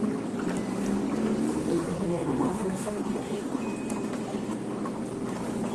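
Wort draining from a lifted perforated grain basket back into a stainless steel brew kettle, a steady trickle as the mash runs off before the boil.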